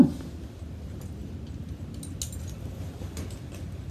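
A few faint, scattered metallic clicks and clinks from the snaps and rings of a miniature horse's leather driving harness as the driving lines and bit are handled.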